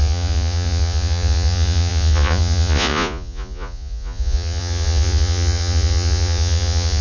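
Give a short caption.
Plastic toilet seat and lid in a stainless steel train restroom being handled, tapping and clicking a few times.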